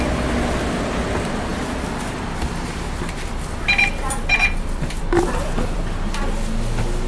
Bus ride ambience singapore door open bus buzzer
Zoom H4N